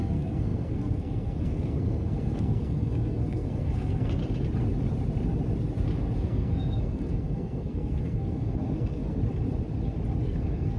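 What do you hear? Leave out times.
Borkum Kleinbahn narrow-gauge passenger train running, heard from the open platform of a carriage.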